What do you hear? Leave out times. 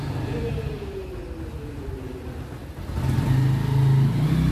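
Road vehicle engine running as the vehicle drives off, with a low rumble.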